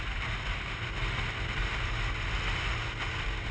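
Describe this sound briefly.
Wind rushing past a helmet-mounted camera as a motorcycle cruises, its engine running at a steady pitch underneath.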